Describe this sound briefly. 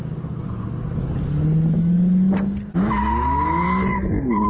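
Car accelerating hard: the engine revs up again and again while the tyres squeal in about three bursts, each squeal a steady high tone.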